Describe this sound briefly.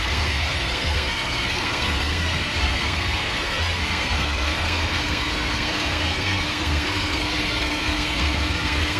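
Band sawmill running: a steady rushing noise from the motor and moving blade with a low, uneven rumble underneath, unchanged throughout.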